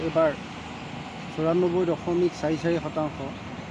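A man's voice speaking in short phrases with a pause in between, over a steady low background noise.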